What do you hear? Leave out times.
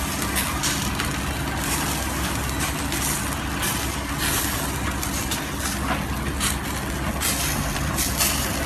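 A motor humming steadily, with scattered sharp crackles from the charcoal fire.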